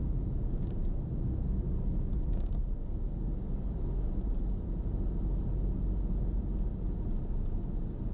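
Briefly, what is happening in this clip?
Car cabin noise while driving: a steady low rumble of engine and tyres on the road, heard from inside the car.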